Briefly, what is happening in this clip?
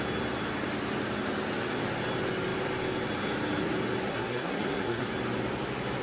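Electric floor-cleaning machines running steadily while stripping wax from a hardwood floor: a 175 rpm rotary floor machine scrubbing the stripping solution and a Kärcher cylindrical-brush scrubber, a constant motor drone with a low hum under an even hiss.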